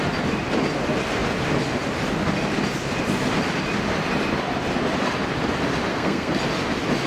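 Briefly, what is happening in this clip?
Vintage New York City subway train rolling steadily past on the track beside the platform: continuous wheel-on-rail noise at an even level.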